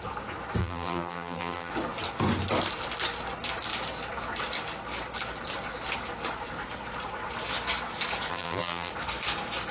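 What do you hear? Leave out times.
Kitchen handling sounds: scattered clinks and knocks of utensils and dishes.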